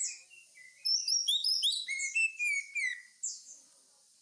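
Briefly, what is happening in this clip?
Cucak hijau (greater green leafbird) singing.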